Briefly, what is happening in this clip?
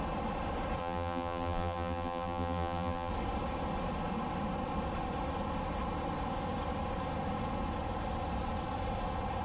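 Motorcycle engine running at a steady highway cruising speed, a constant unchanging drone.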